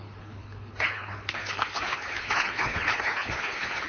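Audience applauding, many hands clapping, starting suddenly about a second in after a brief lull with a low steady hum.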